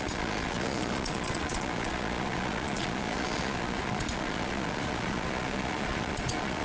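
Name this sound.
computer clicks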